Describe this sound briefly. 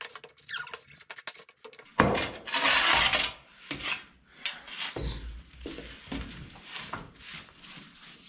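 Steel spade digging and scraping through sandy soil and stones: a run of faint scrapes and clicks.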